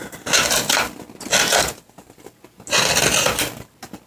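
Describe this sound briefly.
Sloyd knife shaving cuts along the handle of a green silver birch ladle.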